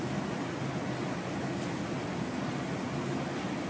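Steady, even hiss of room tone and recording noise.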